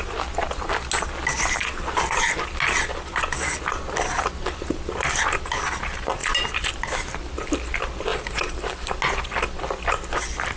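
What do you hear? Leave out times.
Close-miked eating of stir-fried glass noodles.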